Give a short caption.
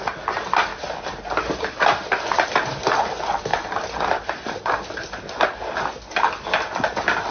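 A litter of young Labrador puppies eating soaked dog food from plastic and metal bowls on a hard laminate floor: wet lapping and chewing, with many irregular short clicks and knocks from bowls and paws on the floor as they jostle.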